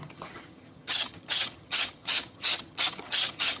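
Hand-held trigger spray bottle squirting water into a hole in a wall: about nine quick squirts, roughly three a second, starting about a second in. The water dampens the inside of the hole so that the expanding foam will expand.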